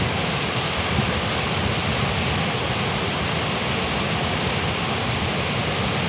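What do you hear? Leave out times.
Steady roar of Goðafoss, a large waterfall, as an even rushing noise, with a low rumble of wind buffeting the microphone underneath.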